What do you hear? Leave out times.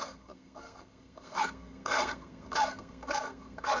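Hand file rasping against the cut edge of a small metal tube, deburring it in short strokes.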